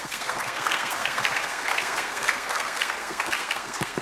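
Audience applauding, a steady round of clapping that begins to thin near the end.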